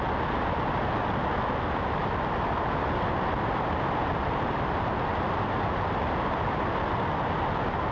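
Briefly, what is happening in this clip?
Cessna 172 in cruise flight: the propeller engine and rushing airflow give one loud, steady noise that does not change.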